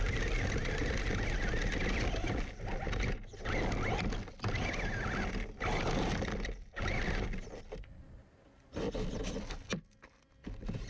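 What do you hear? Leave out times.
Traxxas Stampede RC monster truck driving over gravel, heard from a camera on the truck itself: a loud, dense rush of drive noise and tyres on loose stones.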